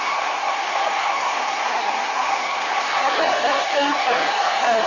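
Handheld electric hair dryer running steadily, blowing air.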